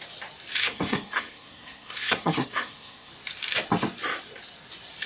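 Kitchen knife chopping green onions on a plastic cutting board: five short runs of quick taps with pauses between them.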